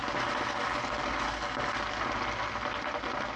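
Water-sprinkled mustard-green leaves sizzling steadily in a hot wok, with a few sharp clicks of the tongs against the pan.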